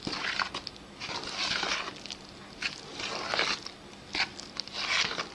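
A metal fork scraping and stirring through flour in a plastic bowl, in short strokes about once a second, as the wet ingredients are worked into the dry mix for bread dough.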